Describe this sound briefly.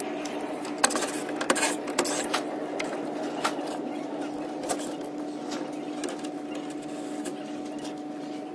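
Cordless power drill running on and off in bursts, with a fast mechanical rattle, over a steady hum.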